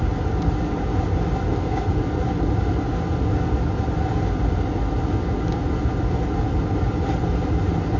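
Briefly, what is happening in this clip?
Steady machine hum with a few held tones and a faint hiss, unchanging throughout.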